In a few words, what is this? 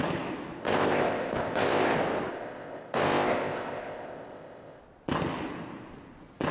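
firework cake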